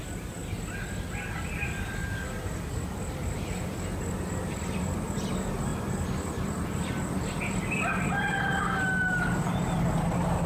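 Rooster crowing faintly, twice: a weak crow about a second in and a clearer one about eight seconds in, over a steady low hum.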